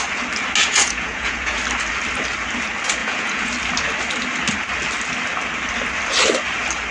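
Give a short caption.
Eating with the hand: chewing and wet mouth clicks, with fingers mixing rice and curry on a steel plate. Scattered small clicks over a steady hiss.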